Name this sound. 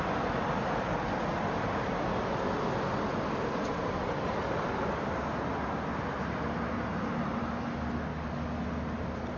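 road traffic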